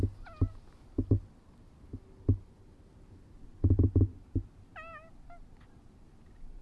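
Old cat giving short meows while it is being stroked: a falling one about half a second in and a wavering one about five seconds in, with several low thumps in between.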